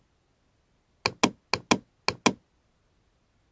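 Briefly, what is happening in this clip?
Computer mouse clicking in irregular runs, each click a quick press-and-release pair, placing the points of a spline.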